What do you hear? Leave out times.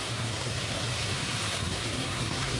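Steady ambient drone soundtrack: a low sustained hum under a wash of hiss-like noise.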